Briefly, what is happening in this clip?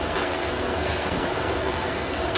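Buttered rye sandwich frying in a nonstick pan on a gas burner: a steady sizzle over a low hum, with a metal spatula scraping under the bread a few times.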